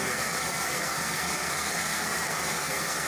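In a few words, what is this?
machining center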